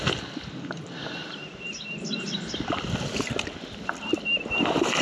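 Footsteps swishing through tall, overgrown grass, in uneven rustling strokes that are loudest about four and a half seconds in. Behind them a bird calls a short high note over and over, with a few quick chirps about one and a half seconds in.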